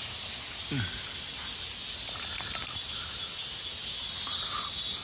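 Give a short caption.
Cicadas buzzing in a steady, high, pulsing chorus.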